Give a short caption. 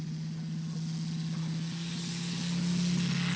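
A 250 cc five-cylinder Moki radial engine in a large radio-controlled Boeing Stearman biplane model, running at high power for the takeoff.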